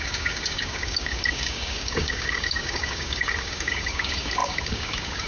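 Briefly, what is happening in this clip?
Filtered water trickling and dripping from the tip of a saturated canvas Millbank filter bag into a pot below, with scattered small drip ticks.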